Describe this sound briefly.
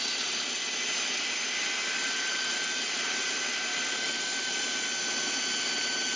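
Bandsaw running and cutting a curve through two hot-glued wooden boards: a steady, even noise with a faint high whine over it.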